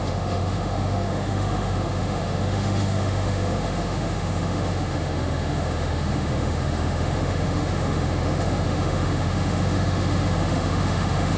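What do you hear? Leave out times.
A motor vehicle's engine running steadily with a low hum and road noise, its level creeping up slightly.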